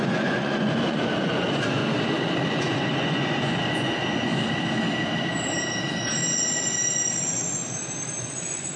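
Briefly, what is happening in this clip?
A Bombardier Toronto Rocket subway train pulls into an underground station. The rumble of its wheels on the rails grows louder as it runs along the platform, with steady whines as it slows.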